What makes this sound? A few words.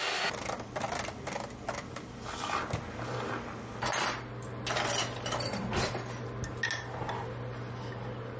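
vacuum cleaner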